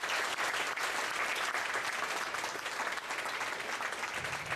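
A roomful of people applauding, a steady round of clapping for the speakers.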